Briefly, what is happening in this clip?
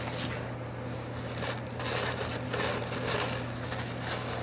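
Paper napkin rustling and crinkling as it is unfolded and tucked into a shirt collar, in a string of short, soft rustles.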